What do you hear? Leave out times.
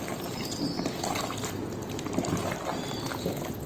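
A hand squeezing and turning marinated chicken pieces coated in a thick cornflour-and-oats masala in a plastic bowl: faint, irregular wet squishing with small clicks.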